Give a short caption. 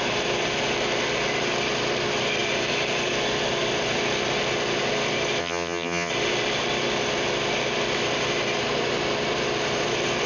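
Stationary belt sander running steadily, with a rasping hiss that comes and goes as the edges and corners of a hardwood cutting board are pressed against the moving belt.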